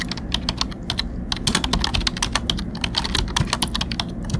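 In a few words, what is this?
keyboard typing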